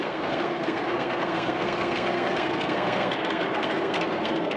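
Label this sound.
vehicle engine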